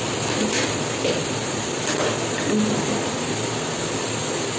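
Steady soft hiss of a pan of onions and spice powders cooking on a gas stove, with a few faint clicks in the first half.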